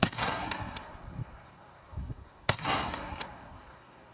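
Two 12-gauge shotgun shots about two and a half seconds apart from a Remington 870 Police Magnum pump-action firing heavy magnum BB loads. They are heard from the targets about 40 yards downrange, and each sharp report is followed by a rolling echo.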